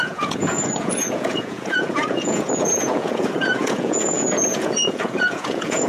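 Pedal boat's paddle wheel churning and splashing water steadily, with short high chirps dotted throughout.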